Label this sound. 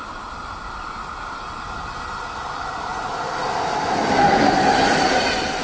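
train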